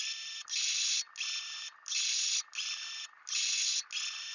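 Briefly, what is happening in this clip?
Metal lathe single-point threading a metal shaft.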